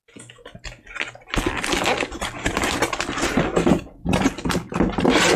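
Plastic film wrapping on a card backing crinkling and rustling as it is handled, with many sharp crackling clicks. It starts faintly and grows loud about one and a half seconds in.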